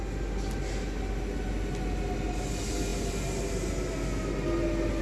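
TER 2N NG double-deck electric train running into the station out of view: a steady rail rumble with a few faint held tones, a little louder near the end.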